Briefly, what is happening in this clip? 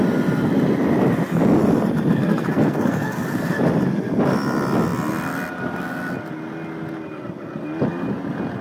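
Two-stroke single-cylinder engine of a Suzuki LT80 youth quad revving up and down while it is ridden, heard from on board.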